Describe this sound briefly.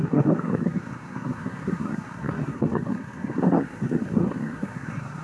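Footsteps and shuffling on dry grass and pine needles: irregular crunching and rustling.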